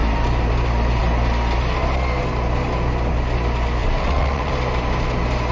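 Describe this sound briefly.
A small car's engine running steadily as the car drives by.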